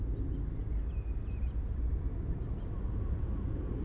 John Street, Brighton - Waiting for my lift
Sunday morning - waiting for my lift to Manchester